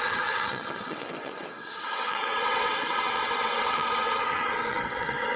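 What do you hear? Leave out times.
Tamiya Knight Hauler radio-controlled truck drives past pulling its trailer.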